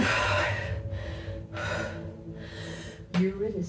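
A woman's forceful breath as she drives up out of a barbell back squat, the loudest sound, about a second long. Quieter heavy breaths follow as she braces between reps.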